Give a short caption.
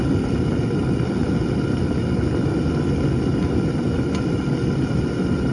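Steady low rumble from a stoppered flask of water being heated as a model geyser; the water is still calm, short of eruption.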